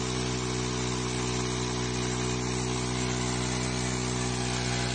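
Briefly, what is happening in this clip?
Honda CD 70's small single-cylinder four-stroke motorcycle engine running steadily, driving a tubewell water pump.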